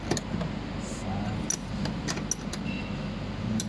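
Steady low hum with about six light, sharp clicks scattered through it, from small objects being handled on a workbench.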